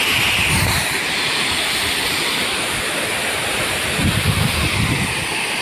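Steady rushing of a distant waterfall, with wind gusting on the microphone about four seconds in.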